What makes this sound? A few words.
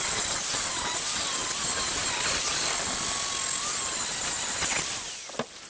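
angle grinder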